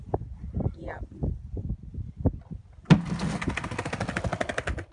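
Skateboard dropping off a small wooden ramp onto brick pavers. About halfway through there is one sharp clack as the board comes down. Then comes a rapid clatter of the wheels rolling over the paver joints for about two seconds, fading near the end. Before that there is low rumbling with a few scattered knocks.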